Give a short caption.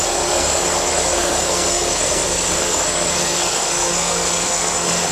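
Two Norfolk Southern SD40-E diesel-electric locomotives, with EMD 16-cylinder two-stroke engines, working as they approach and pass at the head of a loaded coal train. It is a steady engine drone with a high-pitched whine over it.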